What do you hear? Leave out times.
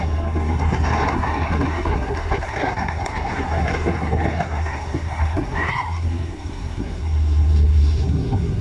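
Kubota KX019 mini excavator's diesel engine running with its hydraulics working, a steady low drone that swells louder a few times as the arm takes the load of a lifted bulk bag.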